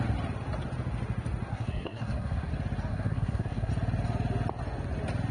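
Motorcycle engine running steadily at a slow pace, its low firing pulse unbroken.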